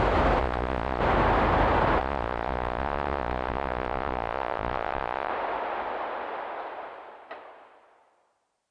Ulflingen, Luxemburg - Ulflingen, conifer forest, trees in the wind
An einem windigen Sommer Spätnachmittag in einem Nadelwald. der Klang der hohen, dünnen Bäume die sich im Wind bewegen und gegeneinander berühren.
On a windy summer afternoon inside a conifer forest. The sound of the high and thin trees moving and touching each other in the wind.
Troisvierges, Luxembourg